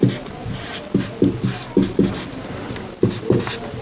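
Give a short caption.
Marker pen writing on a whiteboard: quick, irregular strokes with scratches and taps as letters and symbols are drawn.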